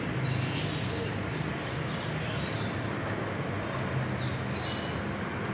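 Steady outdoor background noise with short, high bird chirps now and then.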